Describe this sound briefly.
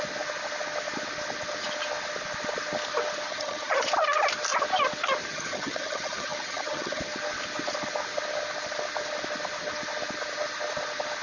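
A steady faint hum with small clicks and scrapes from a little plastic scoop filling tiny plastic capsules with cyclops paste.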